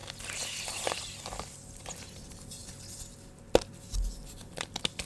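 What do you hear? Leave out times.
Fresh blocks of gym chalk being crushed and crumbled by hand over a tray of water: many dry crunches and crackles, with a fizzing sizzle where the chalk soaks up the water.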